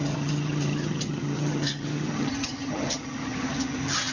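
Steel teaspoons clinking as they are handled and dropped in bunches into a metal pan, a few sharp clinks spread through, over a steady low motor hum whose deeper part stops about halfway through.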